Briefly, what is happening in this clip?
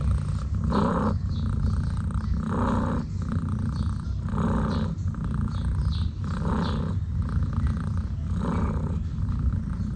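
Mother cat purring steadily while her kittens suckle.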